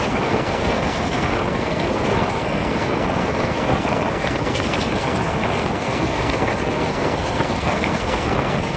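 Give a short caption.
Express passenger train running at speed, heard from beside the coach: a steady rumble of wheels on rail mixed with heavy wind on the microphone.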